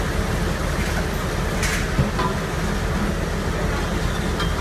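Steady low drone of heavy concrete machinery running, a mixer truck and concrete pump at work while concrete pours into the pump's hopper, with a few light clicks and knocks on top.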